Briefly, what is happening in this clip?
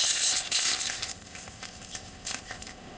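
Camp cooking gear being handled.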